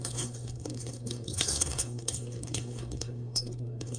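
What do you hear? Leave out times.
A bunch of keys on a keyring with keychains jangling and clinking as it is handled, in short irregular bursts, over a steady low hum.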